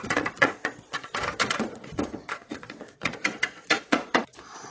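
Quick, irregular clicking and tapping of small plastic toy figures and dollhouse pieces being handled, several knocks a second.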